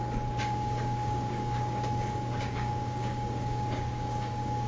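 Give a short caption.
Steady low background hum with a thin, steady high whine and a few faint ticks. No sound comes from the swallowing snake itself.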